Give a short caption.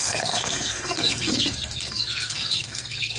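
Many small birds chirping and peeping at once in a dense, overlapping chatter.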